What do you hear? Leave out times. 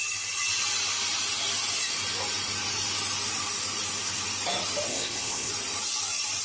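Band saw running and cutting through a thick wooden board: a steady motor hum under the continuous hiss of the blade in the wood.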